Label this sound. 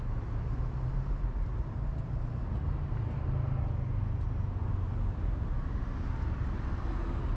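traffic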